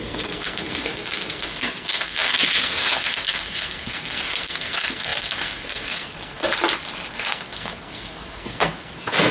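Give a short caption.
Crackling, rustling handling noise as a packaged hazelnut snowball sweet is handled and eaten.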